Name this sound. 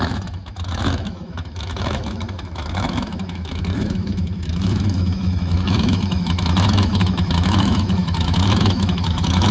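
car engine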